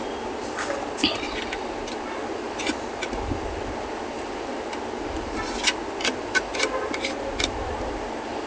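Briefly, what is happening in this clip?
A metal spatula scrapes and taps against a metal pot of cooked pilaf as the rice is stirred and levelled. It makes scattered sharp clicks.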